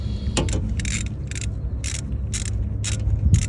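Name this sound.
ratchet wrench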